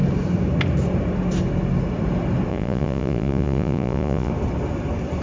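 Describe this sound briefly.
LeBlond sliding-bed engine lathe running under power: a steady low hum from the spindle drive and gearing.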